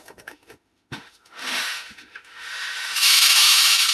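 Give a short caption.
Whole coffee beans poured into an espresso grinder's hopper.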